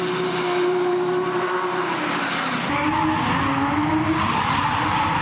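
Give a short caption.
Drift cars sliding in tandem, their engines revving up and down in quick swoops.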